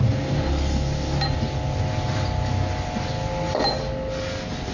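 Light metallic clinks and knocks from a car audio amplifier being handled among loose wiring, with one sharp clink about three and a half seconds in, over a steady low hum.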